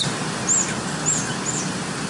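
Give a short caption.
Small bird chirping.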